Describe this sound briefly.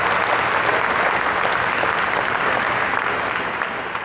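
Audience applauding, a dense patter of many hands clapping that holds steady.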